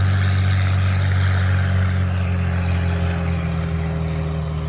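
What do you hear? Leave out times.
Hawker Hurricane's Rolls-Royce Merlin III V12 engine and propeller running as the fighter flies low with its wheels down and draws away, fading and dropping slightly in pitch.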